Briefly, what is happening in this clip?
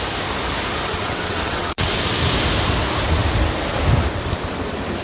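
Ryko SoftGloss XS in-bay car wash machine washing a pickup truck: spinning cloth brushes and water spray make a steady rushing noise.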